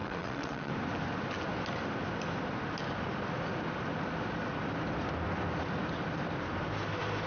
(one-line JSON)
{"title": "Av. des Sept Bonniers, Forest, Belgique - Ambulance and street ambience", "date": "2009-01-04 12:30:00", "description": "Recording from 2009 (PCM-D50), siren sound was saturated, I recently decliiped it with Izotope RX9 declip module and it's quite ok.", "latitude": "50.81", "longitude": "4.33", "altitude": "93", "timezone": "Europe/Brussels"}